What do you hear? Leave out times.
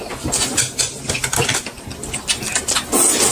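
Someone eating close to the microphone: a rapid, irregular run of chewing and smacking sounds, louder in a few patches.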